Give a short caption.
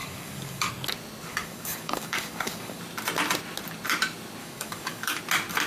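Quick runs of sharp clicks and ticks from a screwdriver turning out the small screws that hold an electric iron's plastic body to its centre plate, with short pauses between runs.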